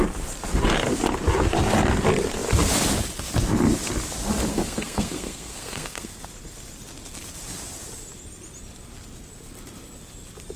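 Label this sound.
footsteps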